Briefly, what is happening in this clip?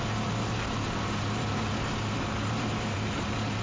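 Rigid inflatable boat's engine running steadily at speed, a constant low drone that does not change pitch, with water rushing and splashing along the hull.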